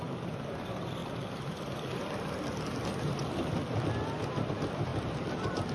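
Crowd of people talking indistinctly: a steady hubbub of many voices.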